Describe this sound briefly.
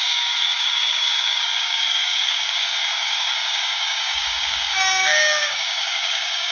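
Model diesel locomotive's DCC sound decoder playing a Class 57 engine start-up and running sound through the model's small speaker: thin.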